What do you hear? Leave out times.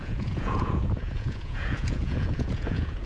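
Mountain bike ridden fast over bumpy grass and sand: the frame, chain and components rattle and knock over the rough ground, with wind buffeting the action camera's microphone as a heavy low rumble.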